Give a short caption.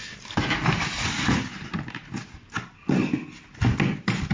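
Handling noise of a taped cardboard parcel box being opened and a shrink-wrapped Blu-ray box taken out: irregular scrapes, plastic and cardboard rustles, and knocks on the table.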